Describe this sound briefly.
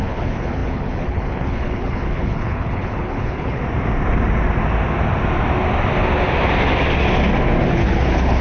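Steady outdoor background rumble and hiss, heaviest in the low range.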